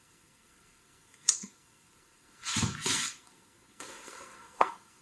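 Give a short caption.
Caulking gun being worked as a bead of sealant is run along a window-sill joint.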